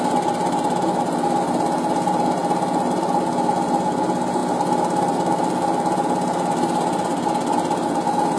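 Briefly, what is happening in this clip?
Film projector running: a steady mechanical whir with a fast, even rattle.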